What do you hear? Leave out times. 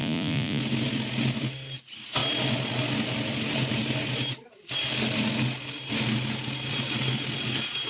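DeWalt 20V cordless drill boring into a wooden door through a lock-fitting jig.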